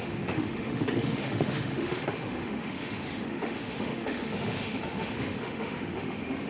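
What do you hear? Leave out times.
Two passenger trains running side by side on parallel tracks, one overtaking the other: a steady rumble and rattle of coach wheels on the rails.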